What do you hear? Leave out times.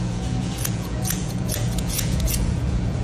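Barber's hair-cutting scissors snipping hair held on a comb: about ten short, crisp snips at an uneven pace, over a low steady hum.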